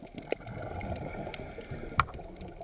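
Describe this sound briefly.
Underwater sound heard through a camera's waterproof housing.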